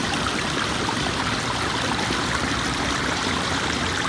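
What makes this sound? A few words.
creek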